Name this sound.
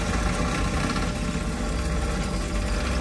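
excavator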